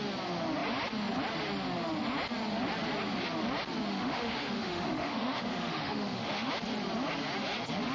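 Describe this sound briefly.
A pack of 125cc two-stroke Grand Prix racing motorcycle engines running together, their throttles blipped again and again in many overlapping rising and falling revs.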